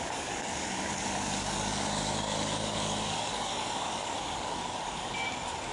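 Steady hiss of city traffic on a wet street, tyres on rain-soaked asphalt, with a vehicle engine's low hum that fades out about three seconds in.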